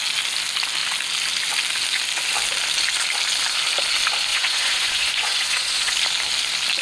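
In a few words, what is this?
frying fish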